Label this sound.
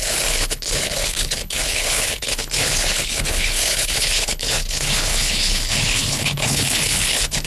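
Velcro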